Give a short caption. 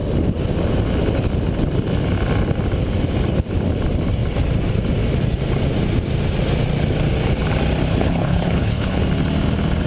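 Steady wind rush on the microphone of a camera riding on a motorcycle at road speed, mixed with the bike's engine and tyre noise.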